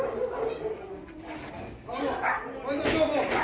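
A dog barking and whining, with people's voices.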